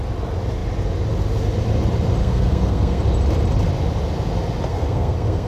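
Steady low rumble of engine and tyre noise from a vehicle driving along at steady speed.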